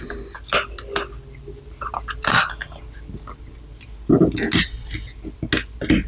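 Glass back plate of a smartphone being pried off its adhesive: a handful of sharp clicks and crackles, the loudest about two and a half seconds in and a quick cluster near the end.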